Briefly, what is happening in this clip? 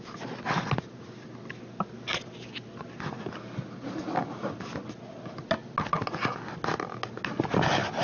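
Handling noise: scattered clicks, taps and rustles of paper, a plastic phone case and scissors being moved about.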